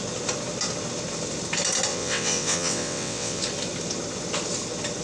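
Wine-and-butter pan sauce simmering with a steady sizzle in a stainless steel skillet, with metal tongs clicking against the pan several times, most in a short cluster about one and a half seconds in.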